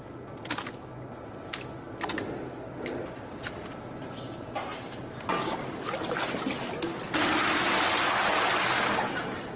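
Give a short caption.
Scattered light knocks and scrapes of a metal bowl against plastic tubs.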